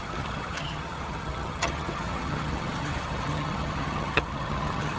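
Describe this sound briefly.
Boeing 737-700's CFM56 jet engines running at taxi power: a steady rushing drone with a low hum that fades out and comes back. A few sharp clicks break it.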